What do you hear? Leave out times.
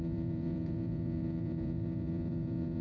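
Airliner's jet engines at takeoff power, heard from inside the cabin.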